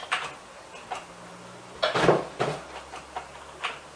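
Light clicks and taps, with one louder knock a little past one and a half seconds in: a large dog's claws and paws shifting on a low round platform.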